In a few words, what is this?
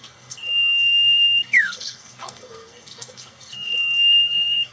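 common iora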